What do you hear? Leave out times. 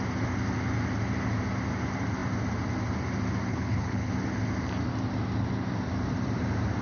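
Road traffic noise.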